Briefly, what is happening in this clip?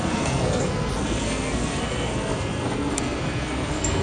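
City street traffic with a large box truck driving past close by.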